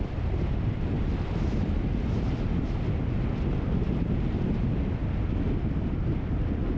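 Wind rushing and buffeting over an action camera's microphone during a fast downhill bicycle ride, a steady low rumble that never lets up.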